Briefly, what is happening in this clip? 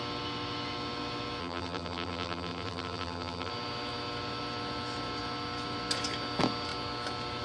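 Steady electrical hum made of several constant tones, with a few light clicks and knocks from handling wires and tools close by.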